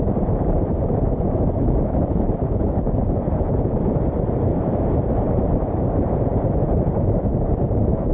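Wind buffeting the microphone of a camera on a moving car, mixed with road noise: a steady, low rush with no distinct events.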